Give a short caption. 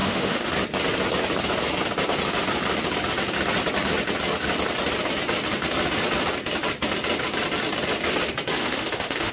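A long hanging string of firecrackers going off in a continuous, rapid crackle of loud pops.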